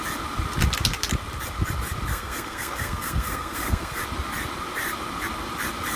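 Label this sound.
spray paint can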